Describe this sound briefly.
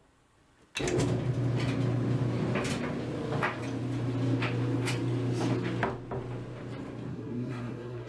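Electric clothes dryer switched on: a few clicks as the control dial is set.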